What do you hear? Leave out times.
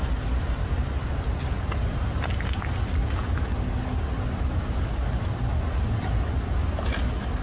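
A cricket chirping steadily: short, high, evenly spaced chirps all at one pitch, over a constant low rumble, with a few faint clicks.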